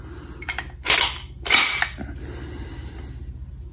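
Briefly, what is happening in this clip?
Hi-Point 995TS 9mm carbine being dry-fired.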